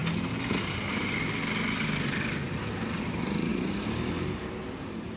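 Motorcycle engine running close by, its pitch rising about three seconds in as the bike pulls away and speeds up. The sound cuts off suddenly near the end.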